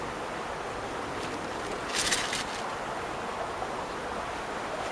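Steady, even outdoor hiss of an open field, with a short rustle about one and a half seconds in.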